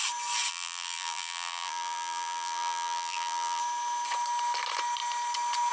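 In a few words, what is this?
wood lathe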